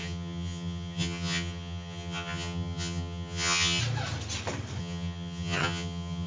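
Handling and movement noises of someone picking their way through a debris-strewn passage: scattered scuffs, clicks and rustles, with one sharp knock about five and a half seconds in. A low hum comes in near the end.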